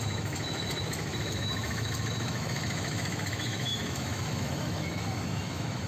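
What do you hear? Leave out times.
Steady road-traffic din of passing motorbikes and other vehicles, with scattered light clicks.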